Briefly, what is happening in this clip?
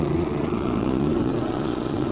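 Two Energizer eZV-series inverter generators starting up.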